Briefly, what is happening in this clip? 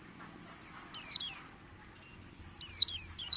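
White-eye (pleci) calling in short, sharp down-slurred notes.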